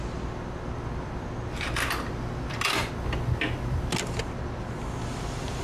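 Switches and buttons on a radio-cassette boombox clicking: about five sharp clicks between one and a half and four and a half seconds in, the loudest about two and a half seconds in, over a steady low hum and hiss.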